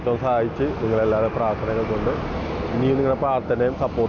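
A man speaking continuously.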